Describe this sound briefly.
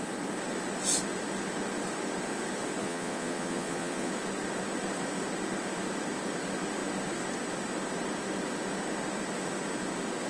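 Steady, even hiss of room noise, like a running fan.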